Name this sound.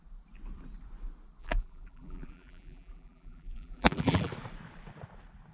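shotgun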